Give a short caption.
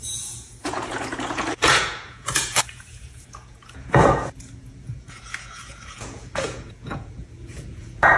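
Kitchen preparation sounds: glass and stainless-steel dishes knocking and clinking as they are set on a wooden cutting board, and a spoon clinking against glass.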